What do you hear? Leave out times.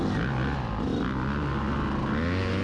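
Yamaha YZ125X two-stroke single-cylinder dirt bike engine being ridden, its pitch climbing and dropping again and again as the throttle is worked.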